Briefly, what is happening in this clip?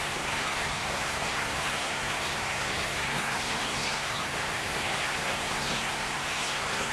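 Birds chirping and calling now and then over a steady outdoor hiss.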